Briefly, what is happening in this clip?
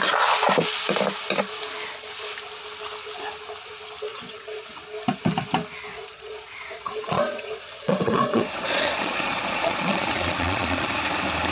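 A metal ladle scrapes and knocks against an iron wok as meat in gravy is stirred, over a faint steady hum.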